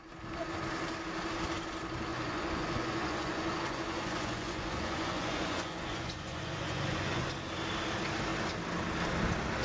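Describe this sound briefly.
A level crossing's warning alarm sounds as one steady tone while the tail of a British Rail Class 158 diesel multiple unit clears the crossing.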